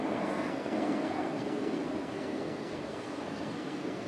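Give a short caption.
Beechcraft King Air 350 (B300) twin turboprop on approach and landing, its two Pratt & Whitney PT6A-60A turboprops and propellers droning steadily.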